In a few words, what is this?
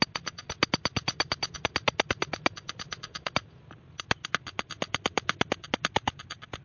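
hammer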